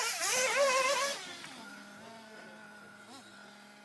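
Agama radio-controlled buggy's motor revving high with a wavering pitch, then dropping after about a second and a half to a lower, quieter steady drone, with a short blip of revs near the end.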